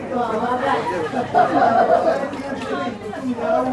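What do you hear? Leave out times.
Indistinct chatter of several people talking at once in a room, with no single clear voice.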